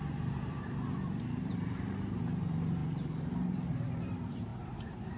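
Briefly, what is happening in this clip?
A steady, high-pitched insect chorus that drones without a break, over an uneven low hum.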